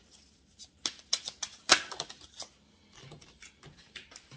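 Oracle cards being handled and drawn from the deck: a run of light clicks and flicks, with one sharper snap about two seconds in.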